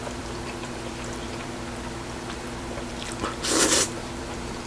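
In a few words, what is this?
noodle slurping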